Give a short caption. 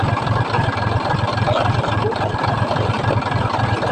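Engine of the vehicle hauling the palm-fruit trailer, idling loudly and steadily with an even, rapid chug.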